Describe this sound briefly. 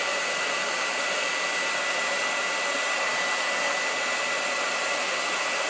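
Handheld hair dryer running steadily on one setting: a continuous blowing hiss with a thin, steady high whine over it.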